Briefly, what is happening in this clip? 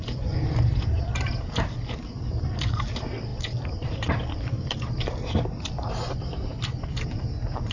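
Close-up chewing and mouth sounds of a person eating squid adobo and rice by hand: many short scattered smacks and clicks over a steady low rumble.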